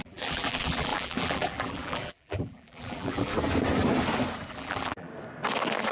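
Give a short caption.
A car tyre rolling over and crushing foil-wrapped chocolate figures, plastic PEZ dispensers and a bundle of brittle sticks on asphalt: a run of cracking and crunching sounds, each starting and stopping abruptly as one short clip cuts to the next.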